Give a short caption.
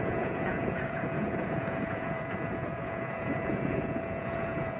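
ROPA Maus sugar beet cleaner-loader running as it picks up beets from the clamp and conveys them into a trailer: a steady mechanical rumble of machinery and tumbling beets.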